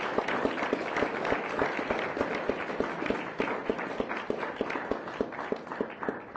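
Audience applauding, many hands clapping densely, tapering off near the end.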